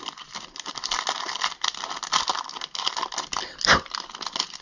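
Hockey card pack wrapper crinkling and tearing as hands work it open, a dense run of small crackles, with a single thump about four seconds in.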